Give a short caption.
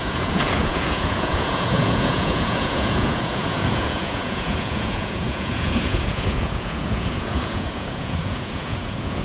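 Storm waves surging and breaking against a harbour sea wall, a steady rushing roar with a deep rumble, and wind buffeting the microphone.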